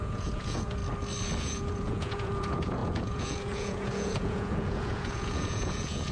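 A boat's engine running steadily with a constant hum, under wind noise on the microphone and the rush of water along the hull.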